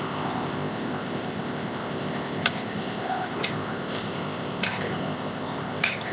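Wok frying: a steady sizzle, with a metal spatula striking the wok four times in the second half.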